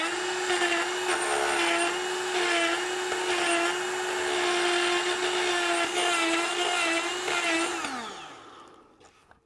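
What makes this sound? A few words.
die grinder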